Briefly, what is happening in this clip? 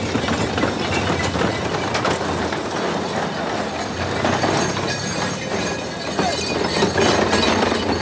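Busy street clatter from a bullock cart and bicycles passing: a steady, dense rattling and clattering that starts abruptly.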